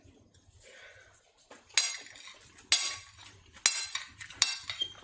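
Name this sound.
cutlery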